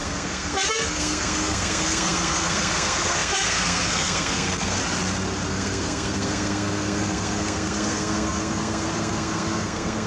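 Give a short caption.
Mitsubishi Fuso self-loader truck's diesel engine running steadily at cruising speed, heard from inside the cab together with road and tyre noise.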